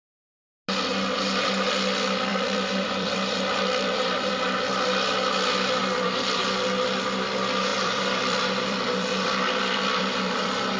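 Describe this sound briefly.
Goodyear blimp's propeller engines running in a steady, even drone.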